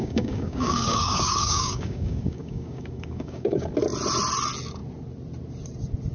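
Fishing rod and spinning reel being worked: two spells of whirring hiss as line runs through the reel, one about a second in and a shorter one around four seconds in, with a sharp click just before the second.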